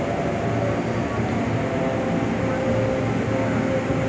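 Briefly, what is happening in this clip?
Steady ambience of a busy commuter-rail station platform, with distant voices and a commuter train approaching far down the line.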